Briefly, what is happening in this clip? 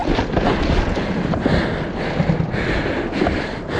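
Small skiff on the water: wind rushing over the microphone, with irregular knocks and slaps of water against the hull.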